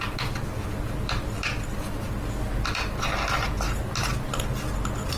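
Light, irregular clicks and brief scrapes of a mixer-grinder jar's plastic drive coupling being fitted and turned by hand onto the blade shaft under the jar.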